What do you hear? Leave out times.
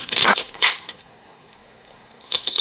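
A kitchen knife cutting through a raw carrot on a cutting board, each stroke a crisp cracking crunch.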